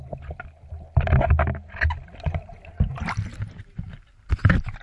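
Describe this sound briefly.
Water heard through an action camera's waterproof housing as it dips under the surface: muffled rushing and sloshing with many thumps and knocks as the housing is moved and handled in the water.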